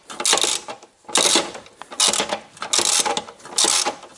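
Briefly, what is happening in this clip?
Hand socket ratchet being worked on the steering column fittings. It starts with irregular metallic clanks and rattles as parts are handled.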